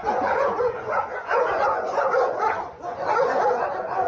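Many dogs in kennel runs barking at once, their barks overlapping without a break.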